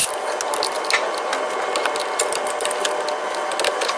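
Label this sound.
power tool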